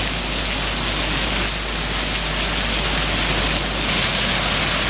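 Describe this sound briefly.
Heavy rain pouring steadily.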